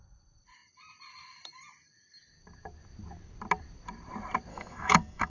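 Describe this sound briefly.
Junglefowl rooster calling.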